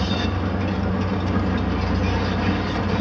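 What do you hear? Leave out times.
Heavy diesel demolition machinery running steadily: a mobile crusher and tracked excavators.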